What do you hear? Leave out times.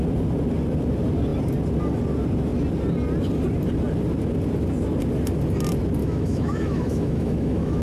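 Steady jet engine and airflow noise heard inside the cabin of an Airbus A319 in flight, with a few faint clicks.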